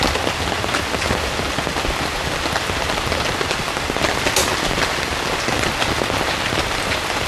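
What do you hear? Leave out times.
Heavy rain falling steadily on the forest and on a tarp awning, with a few sharper taps standing out now and then.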